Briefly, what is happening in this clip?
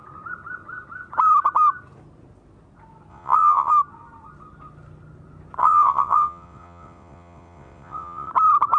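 Zebra dove (perkutut) cooing.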